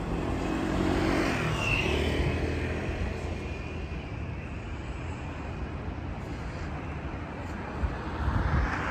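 Urban traffic noise with vehicles passing: one swells and fades about two seconds in, and another builds near the end.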